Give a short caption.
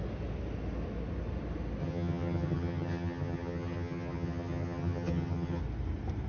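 Steady low rumble of outdoor city noise, traffic and a construction site below.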